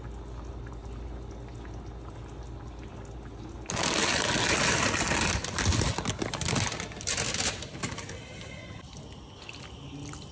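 Fresh pasta dropped into a pot of boiling water: a sudden loud splashing and bubbling about three and a half seconds in that dies down over the next few seconds. Before it, only a low steady hum.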